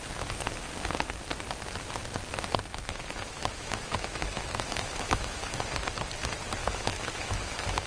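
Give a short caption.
Heavy rain falling steadily on a tent and tarp, a dense spatter of drop impacts with no let-up.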